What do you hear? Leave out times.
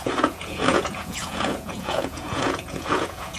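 Close-up chewing of baked edible clay.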